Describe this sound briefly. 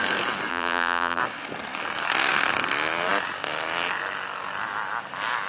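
Several vintage motocross bikes' engines revving and changing pitch as they ride a dirt track.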